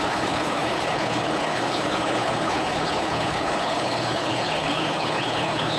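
Steady, even background noise of a large indoor arena, with a few faint high wavering sounds in the second half.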